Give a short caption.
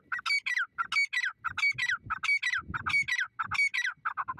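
Grey francolin (teetar) calling.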